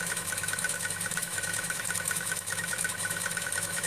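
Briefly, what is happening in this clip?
Electric sewing machine running steadily at speed for free-motion embroidery, its needle stitching in a fast, even rhythm while the hoop is moved by hand to lay granite stitch (small overlapping circles).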